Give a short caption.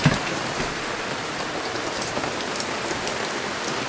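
Heavy tropical rain falling steadily.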